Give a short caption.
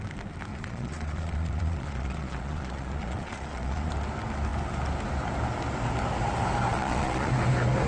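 Street traffic on wet asphalt.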